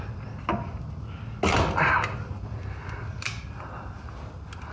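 Vise grip locking pliers clamped on a steel rod clicking and knocking against the stuck plastic hydro filter cap as they are worked round to turn it loose: a few scattered sharp clicks, the loudest about one and a half seconds in.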